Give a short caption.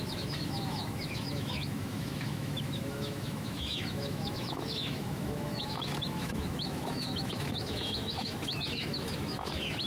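Two-day-old chicks peeping in many short, high chirps.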